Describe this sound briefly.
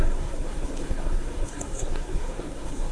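Outdoor ambience.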